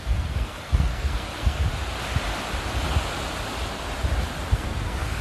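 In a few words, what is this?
ocean waves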